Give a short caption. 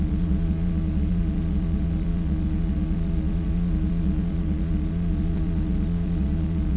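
Steady low electrical hum with a faint hiss, and nothing else: the empty soundtrack of a silent film transfer.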